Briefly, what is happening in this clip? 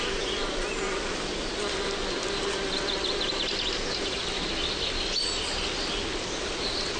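Steady buzzing of flying insects such as flies or bees.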